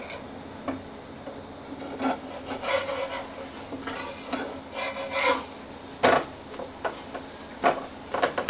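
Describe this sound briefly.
Flat steel spatula scraping and knocking against an iron tawa in short, irregular strokes as a paratha fried in ghee is pressed and turned, with a faint sizzle and a low steady hum underneath.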